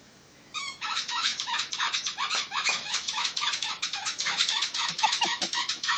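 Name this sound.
squeaky toy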